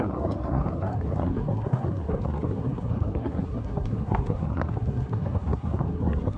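Wind buffeting the microphone over the steady rumble of a vehicle driving along a road, with many short sharp pops and crackles running through it.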